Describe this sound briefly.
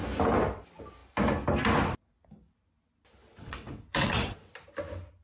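Workshop handling sounds on a panel.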